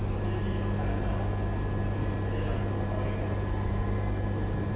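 Old KONE elevator running: a steady electric hum with a thin, high, even whine that starts about half a second in.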